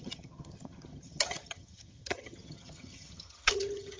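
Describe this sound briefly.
Hatchet chopping branches on a wooden chopping block.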